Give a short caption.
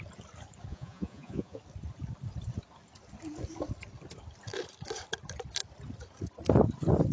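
Sea water washing and slapping against the hull of a small open boat, with irregular low thumps.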